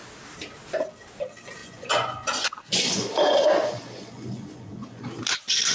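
Pureed tomatoes being scraped with a spatula out of a plastic container into a saucepan: a run of separate scrapes, plops and knocks against the container and pan, loudest near the end.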